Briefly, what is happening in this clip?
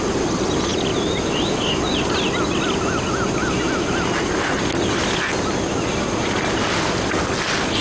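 Birds chirping and a short repeated trill over a steady outdoor background hiss, with a few short clicks or rustles here and there.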